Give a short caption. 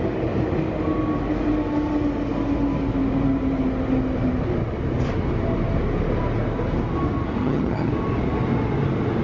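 KRL electric commuter train running along the platform with a steady rumble of wheels on rail.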